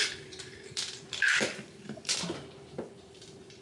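Cats crunching dry cat treats: about five short, sharp crunches spaced irregularly, the loudest about one and a half seconds in, over a faint steady hum.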